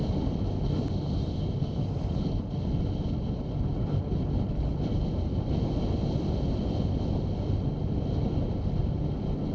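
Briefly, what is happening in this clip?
Steady, loud wind rush buffeting the microphone of a camera on a road bike descending at speed.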